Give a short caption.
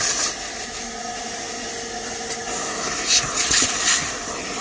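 Vacuum cleaner running steadily, its nozzle sucking up pet hair and dirt from under a car's rear seat.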